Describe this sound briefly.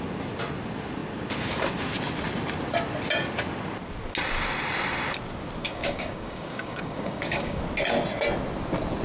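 Small hard objects clinking and knocking as they are handled, in scattered clusters.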